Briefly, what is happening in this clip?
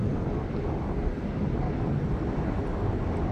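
Small ocean waves washing and splashing against a rocky reef shoreline, with wind buffeting the microphone and adding a steady low rumble.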